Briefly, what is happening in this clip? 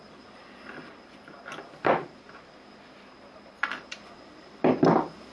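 Sharp clicks and knocks of pliers and metal tabs as an old 18650 lithium-cell drill battery pack is pulled apart, with parts and the pliers set down on a cutting mat.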